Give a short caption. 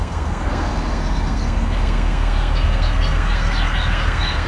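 Outdoor trackside ambience: songbirds chirping repeatedly over a steady low rumble, with a distant electric train faintly heard approaching along the line.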